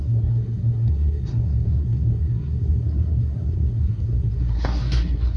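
A paper booklet page turning with a brief rustle about four and a half seconds in, over a steady low rumble.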